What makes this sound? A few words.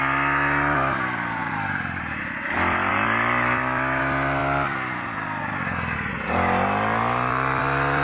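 brush cutter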